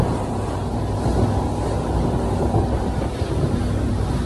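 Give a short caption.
Center-console boat running at about 25 mph: wind rushing over the microphone and water rushing past the hull, over the steady drone of Yamaha 425 V8 outboard engines.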